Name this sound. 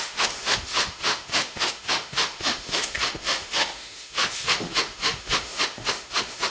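brush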